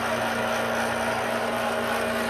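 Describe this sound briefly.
Old Craftsman table saw running on its General Electric electric motor, belt-driving the blade: a loud, steady running noise over a constant hum. It has a growling note that the owner puts down to motor bearings that should have been replaced.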